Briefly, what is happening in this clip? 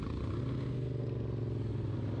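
Motorcycle engine running under way.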